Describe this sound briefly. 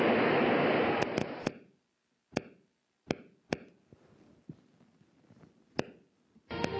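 Spikes of a single human medial temporal lobe neuron played through a loudspeaker as sharp, irregular clicks.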